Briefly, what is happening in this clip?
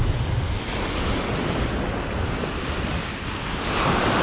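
Small ocean waves breaking and washing up the sand in foam.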